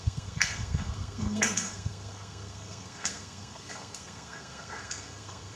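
Sharp, irregular clicks and cracks of fried crab shells being picked apart and eaten by hand, about one every second, the loudest a little under two seconds in, with low knocks during the first two seconds.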